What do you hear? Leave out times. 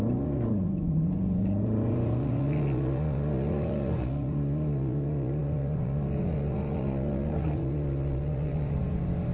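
2020 Dodge Challenger R/T's 5.7-litre HEMI V8 with its mid-muffler deleted, accelerating hard as heard from inside the cabin.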